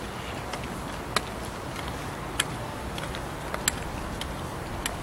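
Steady outdoor background hiss, probably wind on the microphone, with a light, sharp tick about every second and a quarter.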